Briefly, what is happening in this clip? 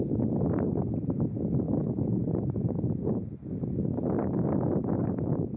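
Wind buffeting the microphone in gusts.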